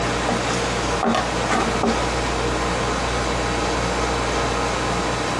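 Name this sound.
knife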